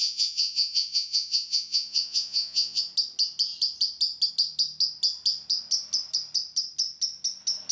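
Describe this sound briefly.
A lovebird's ngekek.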